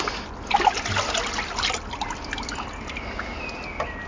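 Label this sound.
water splashing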